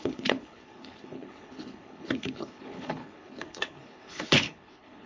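Hand wire cutters snipping and clicking on the trolling motor's red and black power leads, amid wire-handling noise: a string of sharp clicks, the loudest and longest about four and a half seconds in.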